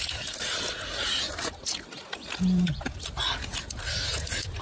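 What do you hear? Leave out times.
Cooked crabs being broken open by hand and eaten.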